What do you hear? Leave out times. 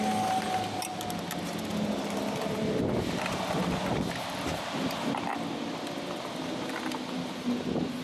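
Scattered clicks and knocks of gloved hands handling parts in a car's engine bay below the windscreen, over steady outdoor background noise.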